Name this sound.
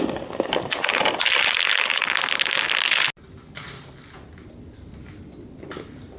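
cereal bag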